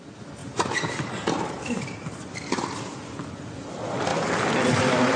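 Tennis ball struck by rackets three times in a short rally, sharp pops about a second apart with echo in an indoor arena, then the crowd's noise swells into cheering and applause from about three and a half seconds in.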